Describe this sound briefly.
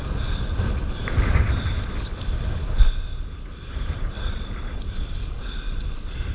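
Wind buffeting the microphone over water rushing and splashing past a stand-up paddleboard as it runs along a wave.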